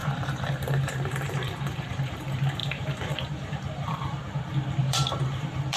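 Hot chai being poured from a steel saucepan through a plastic tea strainer, a steady trickle of liquid. Near the end come a few sharp metallic taps as the upturned pan is knocked to drain the last of the tea.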